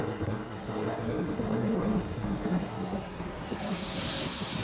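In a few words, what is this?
rumble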